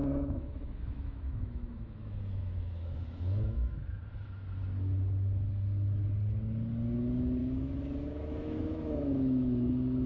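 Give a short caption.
Car engine and exhaust driven through the gears on a winding mountain road.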